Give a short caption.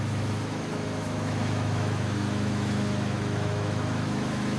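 A steady low mechanical drone, like a motor running, swelling and fading slightly.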